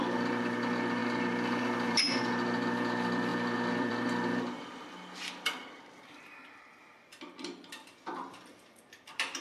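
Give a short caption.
Drill press motor running steadily.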